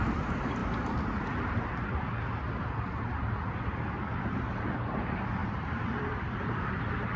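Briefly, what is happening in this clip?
Road traffic driving over a railroad crossing, a steady low rumble of cars.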